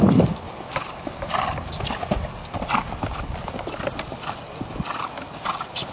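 Hoofbeats of a paint horse cantering over dry arena turf, irregular dull thuds and clicks. A low, heavy thud comes right at the start as the horse lands over a small crossrail jump.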